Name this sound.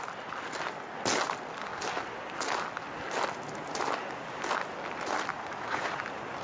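rooster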